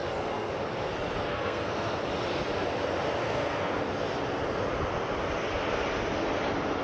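Embraer regional jet on final approach with its landing gear down, its twin turbofan engines giving a steady, even rush of noise that grows slightly louder as it comes closer.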